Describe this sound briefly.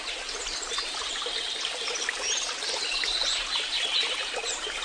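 Rain falling steadily, with water running and trickling, at an even level throughout. Faint short high chirps come and go over it.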